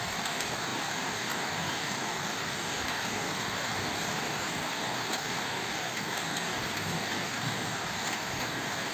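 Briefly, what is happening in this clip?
Heavy rain pouring down through trees in strong wind.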